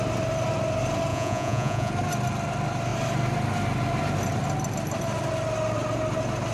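Go-kart's small engine running at a steady speed, heard from the driver's seat, a constant tone that barely rises or falls as the kart laps the track.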